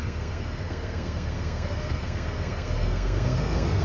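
Hino L6 truck's diesel engine idling in neutral, heard from inside the cab, just after being started. About three seconds in, the engine speeds up slightly and gets a little louder.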